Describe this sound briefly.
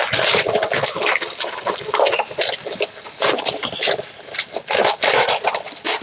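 Plastic trading-card packaging crinkling and tearing as it is opened.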